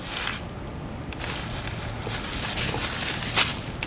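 Clear plastic bag rustling softly in several bursts as it is handled, with two small sharp clicks near the end, the first the louder.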